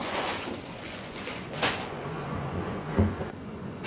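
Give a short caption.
Plastic snack and tissue packets rustling and crinkling as they are handled, with a few knocks of items set down on a wooden table.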